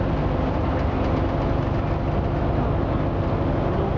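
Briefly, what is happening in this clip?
A ferry's engine running steadily, a low, even drone, with voices talking in the background.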